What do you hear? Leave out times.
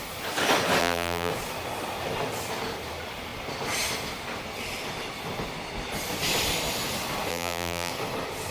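JR Freight container train hauled by an EF210 electric locomotive passing close by: a continuous rumble and clatter of wheels over rail joints, with brief high-pitched wheel squeals.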